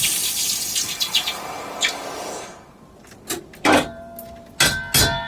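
A hot silver casting quenched in a steel bowl of water: a hiss with fine crackling that fades away over about three seconds, then a few sharp clinks of metal against the bowl as the pliers set the casting down.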